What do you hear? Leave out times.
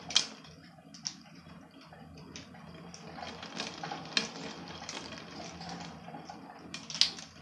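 Raindrops tapping irregularly on a hard surface during a storm.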